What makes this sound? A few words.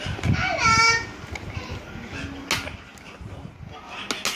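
children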